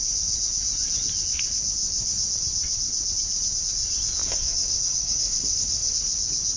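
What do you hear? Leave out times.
Shrill, steady drone of insects in the mangroves, pulsing fast and evenly, with a few faint ticks over it.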